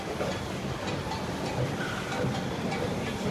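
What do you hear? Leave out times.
Automated doypack pouch packing line running: a steady hiss of machine noise with faint, irregular light ticks from the conveyors and pouch handling.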